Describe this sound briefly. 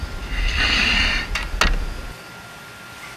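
A cat meowing.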